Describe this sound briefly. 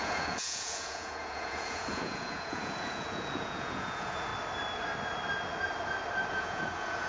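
EMD GT46AC diesel-electric locomotive, with its 16-cylinder 710 two-stroke engine, running during startup.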